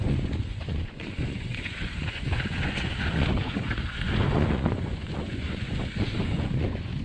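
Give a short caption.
Wind buffeting the microphone of a chest-mounted action camera as a Santa Cruz mountain bike rolls down a dry, dusty dirt trail, with a steady rumble of tyres on the dirt.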